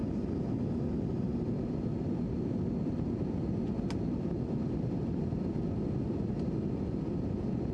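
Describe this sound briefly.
Steady cabin noise of an Airbus A320-216 in flight, heard from a window seat by the wing: an even, low drone from its CFM56 engines and the airflow over the fuselage.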